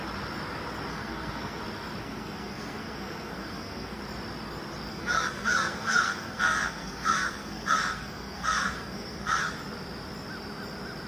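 A crow cawing, a run of about eight harsh caws over some four seconds, spacing out slightly toward the end. Insects trill steadily and faintly in the background.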